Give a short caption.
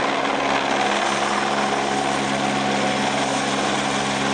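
Helicopter flying close by: a steady rotor and engine sound with a continuous high whine.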